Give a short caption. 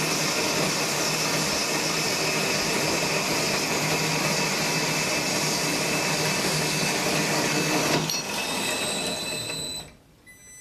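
Homemade metal-cutting bandsaw running its blade through a metal bar under a stream of coolant: a loud, steady hiss with a whine.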